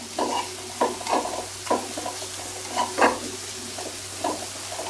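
Wooden spatula stirring and scraping onion-and-spice masala frying in oil in a nonstick kadai, one stroke about every second, over a faint sizzle and a steady low hum.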